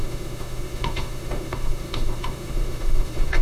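Light, irregular clicks and ticks of a screwdriver blade and pump parts being handled as the screwdriver is fitted into the back of the pump motor to hold its shaft, with one sharper click near the end, over a faint steady hum.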